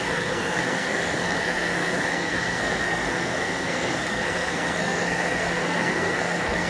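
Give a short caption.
Handheld hair dryer running steadily: a rush of air with a steady high whine in it.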